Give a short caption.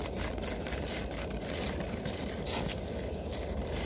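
Leafy birch twigs of a besom rustling and crackling as a pony and a donkey pull at them and chew, with irregular snaps and crunches.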